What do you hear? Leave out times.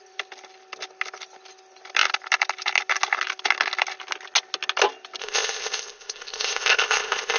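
Objects being handled close by: irregular bursts of rustling and light clicks, over a faint steady hum.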